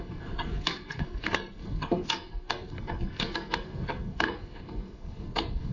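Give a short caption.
Hand wrench tightening the bolts of a steel fence transition bracket clamped around a metal pole.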